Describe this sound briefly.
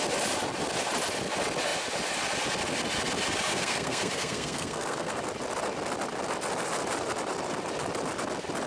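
Express passenger train running at high speed, about 135 km/h, heard from an open coach doorway: a loud, steady rush of wind and wheels on rail.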